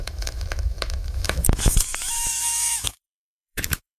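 Crackling noise with scattered sharp clicks over a low rumble. About two seconds in a pitched tone with overtones joins it, and everything cuts off suddenly about three seconds in, with one short burst of noise near the end.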